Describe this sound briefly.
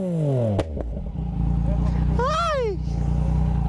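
Yamaha MT-09's inline three-cylinder engine, fitted with a full exhaust, idling steadily.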